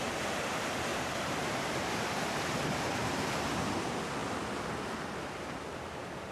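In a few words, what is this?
ocean waves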